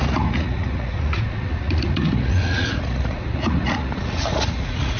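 Irregular clicks and taps of a hand tool working the front hub's axle nut on a Triumph TR3, the loudest about two seconds in, as the wheel-bearing adjustment is set to take out the wheel's wobble.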